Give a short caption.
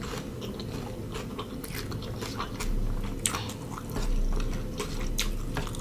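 Close-up mouth sounds of someone eating spicy rice noodle salad with raw vegetables: steady chewing broken by short, sharp crunchy bites, several of them much louder than the rest.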